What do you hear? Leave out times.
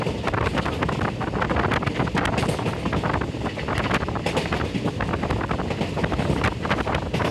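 Passenger train coach running at speed: steady running noise of wheels on rails, with dense, irregular clatter and rattling, and wind buffeting the microphone.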